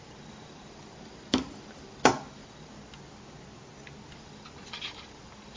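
Near-quiet room with two short, light clicks of tableware, a slotted steel spoon or china plate being handled, about one and a half seconds in and again under a second later.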